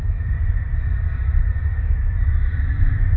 Utena, Lithuania, metalic fence
contact microphones on metalic fence surrounding construction zone. almost windless evening. litle pine forest with hundreds of crows is near. on the other side - a street and it's transport drone
27 March, 18:10